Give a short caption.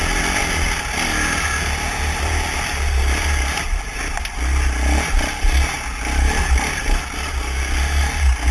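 Dirt bike engine running as the bike is ridden over a rough trail, with clattering and scraping from the bike bouncing over rocks and brush.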